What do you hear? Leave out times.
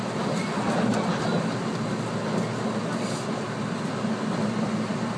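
Cabin noise of a 485-series electric multiple unit running along the line: a steady low rumble from the wheels and running gear, heard from inside the passenger car.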